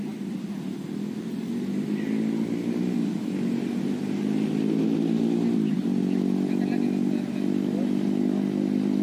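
A small engine running steadily, growing louder over the first few seconds, its pitch rising slightly and then dropping about six seconds in.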